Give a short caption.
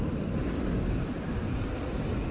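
Vehicle noise: a steady low rumble with hiss on top.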